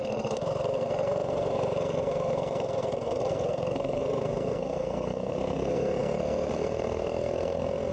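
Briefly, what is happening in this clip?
Doodlebug mini bike's Predator 212 single-cylinder engine at full throttle during a 0–30 acceleration run, pulling through a clutch the rider says is shot.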